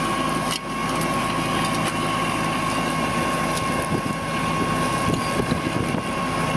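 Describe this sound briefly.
Heavy machinery running steadily under load, with a constant high whine over the engine.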